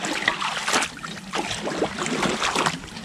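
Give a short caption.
Creek water splashing and sloshing in repeated, irregular bursts as sticks and mud are pulled out of a beaver dam.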